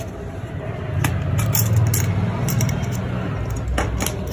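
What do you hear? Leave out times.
Handling sounds of a desoldering pump and soldering-kit parts.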